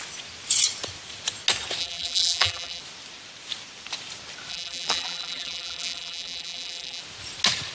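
Double Trouble throwing knives striking the target in a series of sharp, single thunks, about five hits spread a second or more apart. The hit about one and a half seconds in and the last one near the end are the loudest.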